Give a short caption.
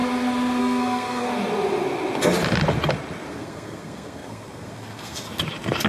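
Electric drive motor of an aerial work lift travelling.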